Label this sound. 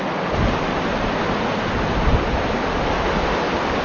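creek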